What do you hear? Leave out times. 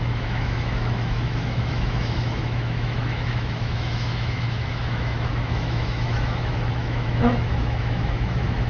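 A Boeing 757-232's two Pratt & Whitney PW2037 turbofan engines at takeoff thrust: a steady low roar as the jet lifts off and climbs away.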